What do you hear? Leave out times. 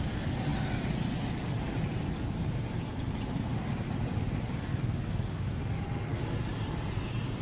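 Steady street traffic noise of motorbikes and cars passing, mostly a low rumble.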